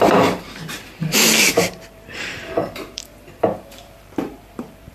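Two loud huffs of breath, then a few short clicks and mouth noises as a freshly boiled pelmen is cut with a fork and eaten.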